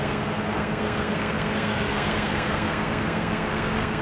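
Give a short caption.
Quadcopter drone's motors and propellers humming steadily, heard from the drone's own camera, with a rushing noise over it that swells and fades several times.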